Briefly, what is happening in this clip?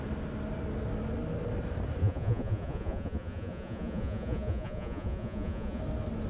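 Jet boat running under power through shallow river riffles: a steady engine drone whose pitch wavers a little up and down as the throttle changes, over the rush of water churning around the hull.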